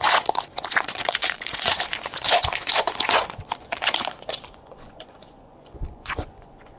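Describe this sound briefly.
Plastic wrapping crinkling and tearing as a sealed trading-card box and its pack are torn open by hand, with sharp taps of cardboard.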